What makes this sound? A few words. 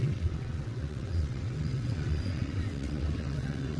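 street traffic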